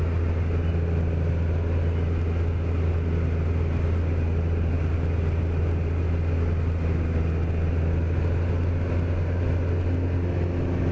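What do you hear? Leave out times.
Jabiru light aircraft's engine and propeller, a steady drone heard inside the cockpit in flight.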